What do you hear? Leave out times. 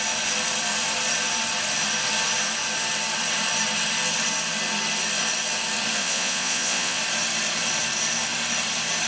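CNC wire foam-cutting machine running while its wire slices through a polystyrene block: a steady machine noise, mostly a hiss with a constant whine, unchanging.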